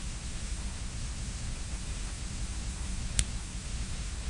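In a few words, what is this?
hum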